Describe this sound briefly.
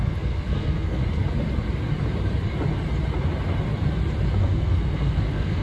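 Hankyu electric commuter train running along the line, heard from inside the front car: a steady low rumble of wheels on rail.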